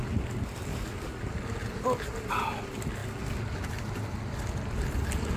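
Electric skateboard riding over a dirt trail: a steady low rumble of its pneumatic off-road wheels on the rough ground, with wind buffeting the microphone.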